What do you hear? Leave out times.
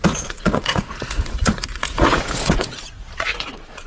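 Metal ice-climbing gear clinking and rattling in irregular sharp knocks.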